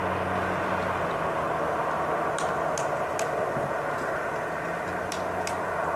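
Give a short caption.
Steady rumble of road traffic, with about eight sharp taps of a pileated woodpecker's bill striking bark in three short groups.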